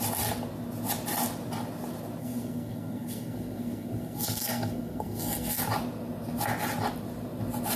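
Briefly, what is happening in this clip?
Knife slicing a cucumber on a wooden cutting board: irregular crisp cuts and knocks of the blade against the board, with pauses between them, over a faint steady hum.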